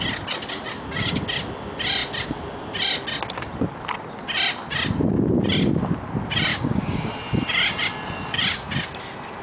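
Acorn woodpecker giving a long series of harsh, chattering calls, about two a second. About halfway through there is a low rumble from the camera being swung around.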